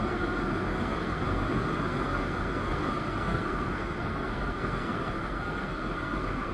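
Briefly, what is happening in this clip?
Steady rush of wind and road noise from a moving motorcycle, picked up by a camera riding on it.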